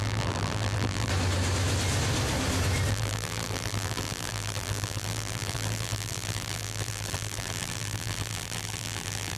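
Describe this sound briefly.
Freight train passing: hopper and tank cars rolling by on the rails with a steady low rumble and noise of wheels on track.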